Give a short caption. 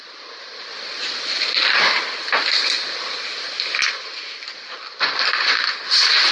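Irregular scuffing and crunching, as of people moving on foot.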